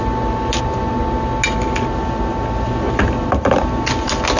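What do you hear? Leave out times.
Dental supplies being set out on plastic trays by hand: scattered taps and clicks as a box of gauze sponges, a paper patient bib and small plastic parts are put down.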